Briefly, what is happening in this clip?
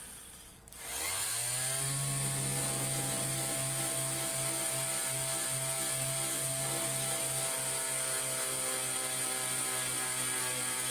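Electric detail sander taking rust off a steel hatchet head.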